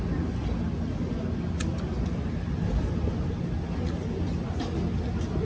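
Steady low street background noise with a low hum, and one sharp click about one and a half seconds in.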